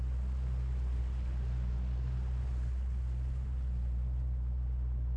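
A 60 hp outboard motor running at a steady speed, pushing an inflatable boat across open water: a constant low drone with a hiss of water and wind over it.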